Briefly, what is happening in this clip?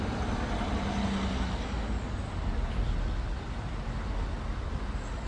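Town street traffic: cars driving past, a steady noise with a deep rumble underneath.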